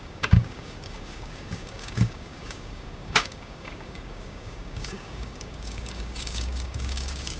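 A household steam iron being pressed over ironing paper on fuse beads on a wooden table: two dull knocks and a sharp click, then paper rustling from about five and a half seconds in.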